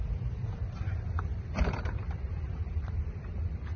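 A vehicle engine idling with a low, steady rumble, with one short clatter about two seconds in.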